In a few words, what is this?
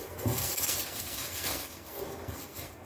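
air compressor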